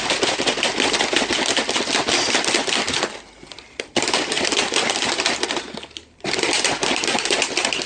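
Plastic protein shaker bottle shaken hard to mix protein powder into a shake: a fast clattering rattle in three bouts with two short pauses between them.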